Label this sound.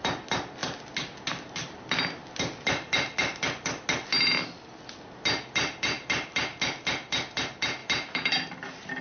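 hammer on anvil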